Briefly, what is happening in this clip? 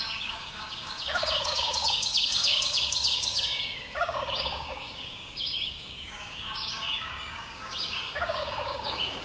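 Wild turkeys calling.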